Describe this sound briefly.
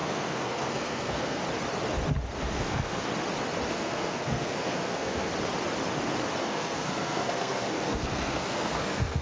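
Steady rushing of a river's water through a cave, an even wash of noise.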